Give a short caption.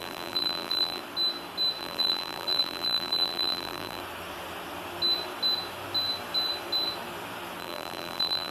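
Air fryer oven's touch control panel beeping at each button press as the cooking time is stepped up: short high beeps, some alone and some in quick runs of several, over a steady hum.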